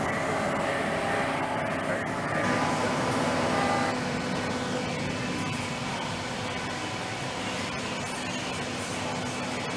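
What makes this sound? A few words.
machine shop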